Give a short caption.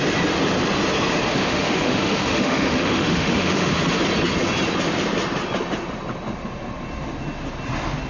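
Freight train of oil tank cars rolling past: a steady rumble of steel wheels on rail with clicking over the rail joints and faint wheel squeal.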